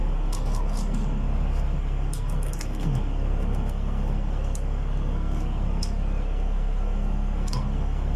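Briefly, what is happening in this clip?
Scattered sharp metallic clicks from a valve spring compressor working the valve springs and keepers on a GMC V8 cylinder head.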